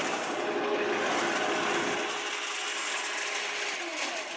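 Electric cement mixer running on test, its motor turning the drum through the pinion and ring gear on a freshly rebuilt, greased drum shaft and bearing. The running noise is loud and steady, and its pitch falls near the end.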